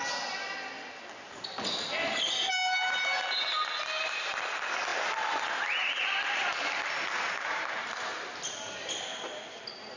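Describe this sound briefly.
Basketball game on a hardwood court in a large echoing gym: the ball bouncing, sneakers squeaking and players calling out.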